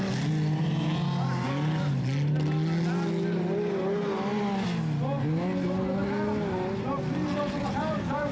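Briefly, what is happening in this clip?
Autocross touring-class race car engines running hard on a dirt track. They rev up and fall back again and again as the cars accelerate and back off for the corners.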